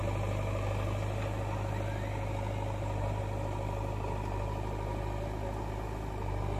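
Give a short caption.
Diesel engines of a JCB backhoe loader and a tractor running steadily, a low even drone near idle.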